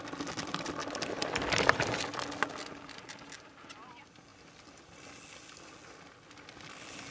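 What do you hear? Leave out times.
Mountain bikes passing close by on a rocky dirt trail, the freewheel hubs ticking and tyres crunching over stones.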